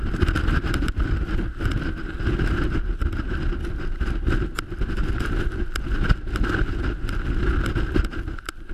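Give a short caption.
Strong mountain wind buffeting the camera microphone, a loud steady rumble.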